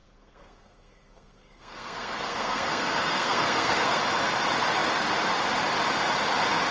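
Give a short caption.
Gas blowtorch flame hissing steadily while heating a brass workpiece for silver soldering.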